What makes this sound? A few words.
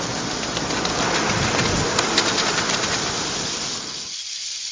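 hiss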